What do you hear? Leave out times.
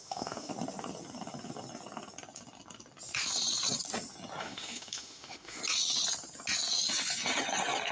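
A bong hit.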